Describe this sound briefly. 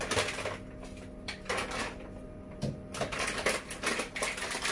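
Plastic bag of granulated sugar crinkling and rustling as sugar is poured from it into a glass jar, with irregular knocks and clinks of the jar being handled. A faint steady hum runs underneath.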